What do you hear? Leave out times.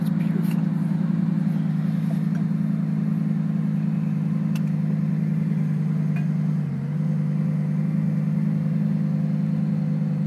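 Lamborghini Gallardo's V10 engine idling steadily.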